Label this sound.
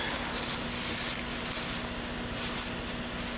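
handling noise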